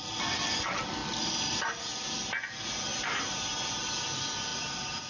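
Solar panel frame removing machine running steadily while it strips the aluminium frame from a panel, with four sharp metal knocks and scrapes about a second apart in the first few seconds.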